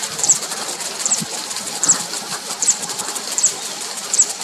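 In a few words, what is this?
chirp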